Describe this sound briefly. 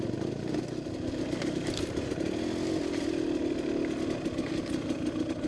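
2006 KTM 200 XC-W's 200 cc two-stroke engine running as the bike is ridden along a rough trail, its revs rising and falling a little. Short clatters and knocks from the bike over rocky ground run through it.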